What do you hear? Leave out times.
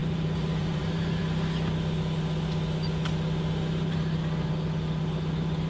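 A steady low hum with a few faint clicks.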